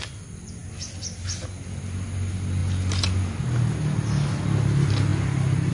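A motor running low and steady, rising in pitch and getting louder about three and a half seconds in, with a few faint clicks over it.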